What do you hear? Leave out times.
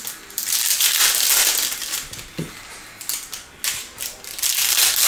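Crinkling and rustling of Panini Prizm basketball trading-card packs' wrappers and their cardboard hobby box being handled, in irregular bursts.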